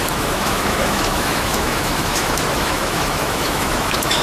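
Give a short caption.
Steady rain, with many separate raindrops ticking sharply over an even patter.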